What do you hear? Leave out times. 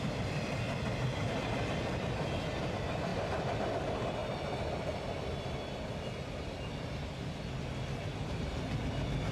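Autorack cars of a long freight train rolling past, a steady rumble of steel wheels on the rails.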